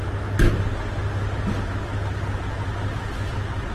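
Steady low hum of a diesel railcar idling, heard from on board, with one sharp knock a little over half a second in.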